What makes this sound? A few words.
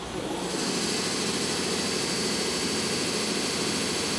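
locomotive blower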